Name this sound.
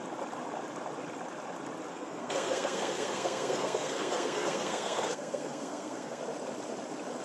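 stream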